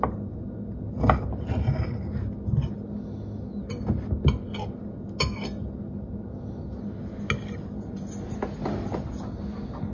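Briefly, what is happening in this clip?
A spatula cutting and scraping through cornbread in a glass baking dish: scattered short clicks and scrapes against the glass over a faint steady hum.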